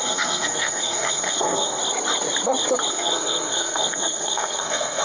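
Steady chorus of insects chirping, pulsing several times a second, with scattered soft clicks and rustles and one brief louder sound about two and a half seconds in.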